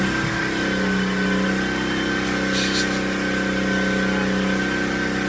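Steady low mechanical hum at a constant pitch, with a thin faint whine above it and a short click at the start.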